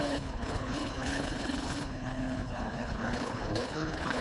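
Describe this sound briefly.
Yamaha YZ125 two-stroke dirt bike engine under way on a woods trail.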